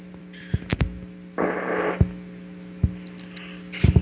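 Steady electrical hum on the call's audio line, with about four short clicks scattered through it and a brief burst of hiss about one and a half seconds in.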